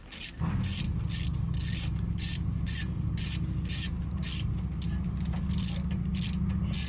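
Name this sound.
ratchet wrench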